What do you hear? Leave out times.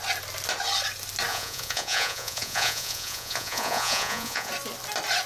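A metal spatula scraping and knocking against a wok while chopped onion and garlic sizzle in hot oil, with frequent sharp clicks over a steady hiss.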